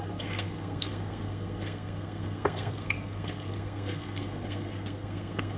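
A person chewing a mouthful of pizza, with soft, scattered wet clicks and smacks over a faint steady low hum.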